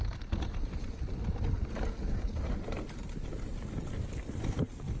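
Mountain bike riding down rough, stony singletrack: a steady low rumble of tyres and wind on the bike-mounted microphone, with the bike rattling and clicking over stones throughout.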